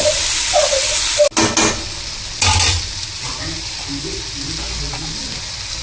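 Vegetables frying in a metal kadai, with a steady sizzle. A spatula scrapes and knocks against the pan in a few loud strokes about one and a half to two and a half seconds in, as the biryani masala is stirred through.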